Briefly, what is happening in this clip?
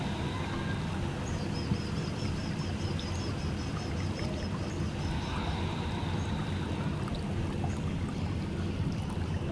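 Steady rush like running water.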